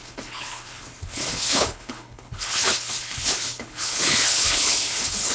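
A thin white fabric dust bag rustling and rubbing as it is worked up and off a bass guitar. The sound comes in several bursts, the longest and loudest from about four seconds in.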